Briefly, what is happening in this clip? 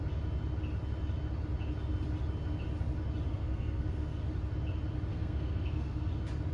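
New Flyer XDE40 diesel-electric hybrid bus running steadily, heard from inside the cabin: an even low rumble with a steady hum.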